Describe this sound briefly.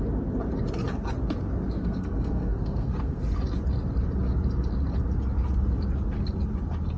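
A person chewing shrimp with her mouth closed, with a few soft clicks from a fork picking at a paper takeout box, over a steady low hum.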